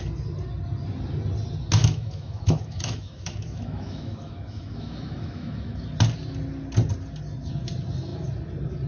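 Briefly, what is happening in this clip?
Plastic clips of an LCD back-light panel's frame snapping and clicking as a flat metal blade pries them loose: a dozen or so sharp, irregular clicks, some in quick clusters, over a low steady hum.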